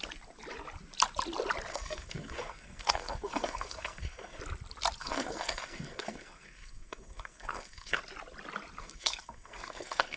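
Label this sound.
kayak paddle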